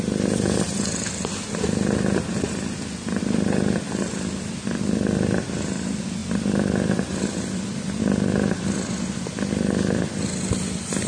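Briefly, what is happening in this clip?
Domestic cat purring: a soft low rumble that swells and fades with each breath.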